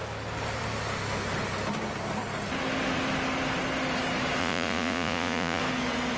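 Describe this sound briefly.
Heavy construction machinery engines, a hydraulic excavator and a mobile crane, running steadily.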